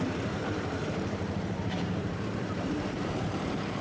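Busy street ambience: a steady rumble of traffic with scattered voices of passers-by.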